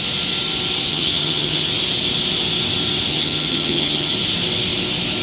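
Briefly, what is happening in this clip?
PE plastic pipe extrusion line running.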